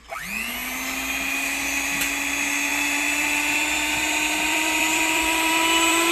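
Scarlett electric hand mixer running with its beaters spinning in the air: the motor starts just after the beginning and its whine climbs quickly in pitch as it spins up, then keeps creeping slowly higher.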